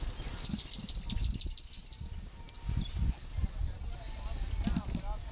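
Wind and riding noise buffeting a handheld camera microphone on a moving bicycle: a constant low rumble with irregular bumps. About half a second in, a bird sings a quick trill of about ten high notes.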